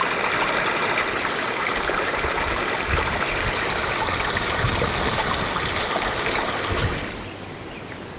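Shallow rocky creek trickling and splashing over stones, a steady rush of water. About seven seconds in it drops to a much quieter hiss.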